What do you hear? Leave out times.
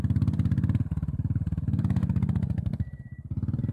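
Royal Enfield Bullet 500 single-cylinder engine running at low speed, the throttle opened and closed again and again as the bike picks its way over mud and rock.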